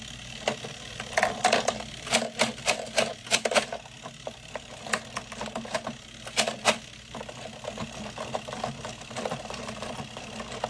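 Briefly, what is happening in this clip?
Screwball Scramble's clockwork wind-up timer running with a rapid steady ticking buzz, under repeated sharp clicks and clatter from the steel ball and plastic levers and buttons of the toy being worked.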